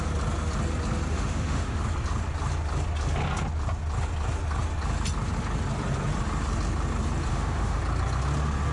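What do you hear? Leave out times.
Farm tractor engine running steadily.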